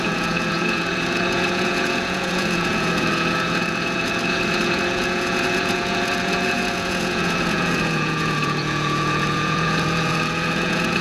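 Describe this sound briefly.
A Legends race car's inline-four Yamaha motorcycle engine running hard at racing revs, heard from inside the cabin with road and wind noise.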